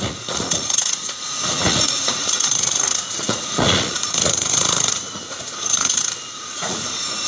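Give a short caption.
Corded electric demolition hammer (jackhammer) chiselling into a concrete wall.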